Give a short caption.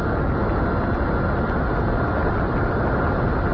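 Steady rush of wind over the onboard camera of a small FPV plane in flight, with the thin, steady whine of its Brotherhobby Avenger 2808 brushless motor and 8-inch propeller at cruise throttle.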